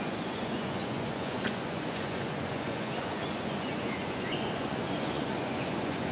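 Outdoor ambience: an even background hiss with a few faint, short bird calls.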